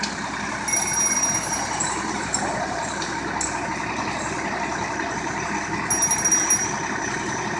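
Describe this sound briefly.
Fire engine running steadily.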